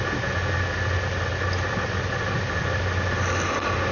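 A steady low hum with a few faint, even tones above it, unchanging throughout.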